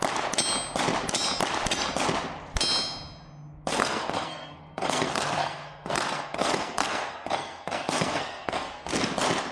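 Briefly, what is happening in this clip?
Rapid gunfire.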